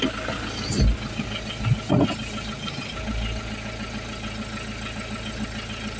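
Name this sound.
car engine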